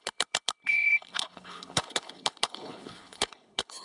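Rapid pistol fire from an Atlas Gunworks Athena Tactical 9mm 2011: a quick string of about six shots, then a shot timer's short high beep about a second in, followed by another string of shots spaced less evenly.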